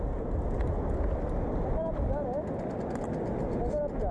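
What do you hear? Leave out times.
Mountain bike rolling over a dirt and gravel trail, with wind rumbling on the helmet or handlebar camera's microphone.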